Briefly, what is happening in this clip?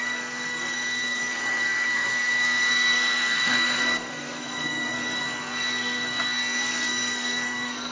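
Trifo Max robot vacuum running on carpet: a steady motor whine with a high tone over the rush of suction.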